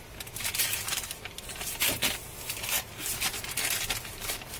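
Clear plastic parts bag crinkling and rustling in the hand, with scattered crackles and two sharper clicks a little over one and a half seconds in.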